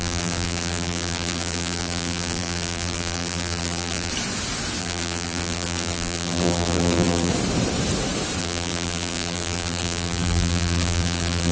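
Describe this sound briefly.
Thunderstorm.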